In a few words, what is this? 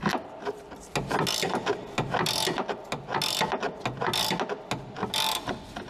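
ratchet spanner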